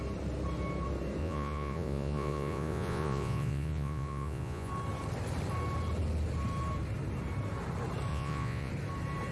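Reversing alarm beeping at an even pace, about three beeps every two seconds, over the low rumble of passing road traffic: lorries, a van and motorbikes.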